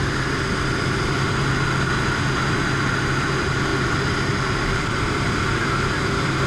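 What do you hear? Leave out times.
Steady drone of a jump plane's engines and propellers heard from inside the cabin.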